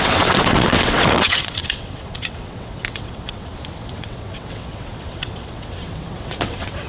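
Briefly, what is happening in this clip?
Heavy canvas swag tent being flapped and spread out on dry leaf litter.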